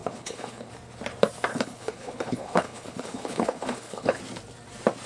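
Hands rummaging inside a cardboard box, with irregular crinkles, rustles and light taps of packaging as an item is dug out.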